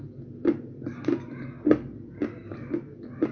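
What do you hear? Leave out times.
Close-miked mouth sounds of eating a white sweet.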